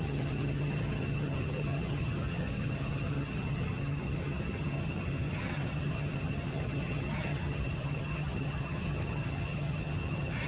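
Steady chorus of insects: a continuous high-pitched drone at two even pitches, with a faint low background rumble beneath.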